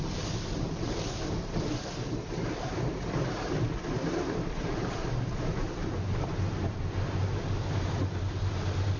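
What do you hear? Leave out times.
Automatic car wash heard from inside the car: water spraying and wash brushes or cloths sweeping over the windshield and body in a loud, steady rush.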